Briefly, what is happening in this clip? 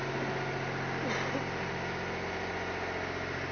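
Tractor engine running steadily.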